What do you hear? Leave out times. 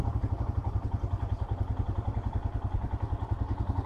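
Motorcycle engine running steadily while the bike is ridden down a winding mountain road, with a low rumble underneath.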